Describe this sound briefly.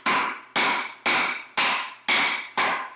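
Wooden club driving homemade wooden wedges into a maple log to split it along the grain.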